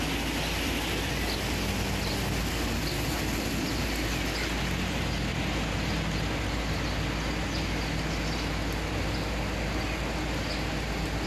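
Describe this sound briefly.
Steady outdoor background noise with a low rumble, and faint short bird chirps now and then.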